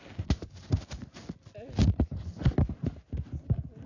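Irregular knocks and clatter from an iPad being handled and bumped about inside a plastic toy car, mixed with short bits of a person's voice.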